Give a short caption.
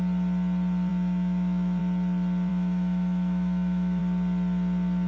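Steady electrical hum: one strong low tone with fainter higher tones above it, holding level with no other sound.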